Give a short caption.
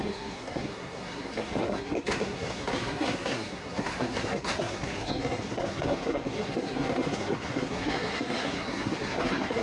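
Passenger train running at speed, heard from the open doorway of a carriage.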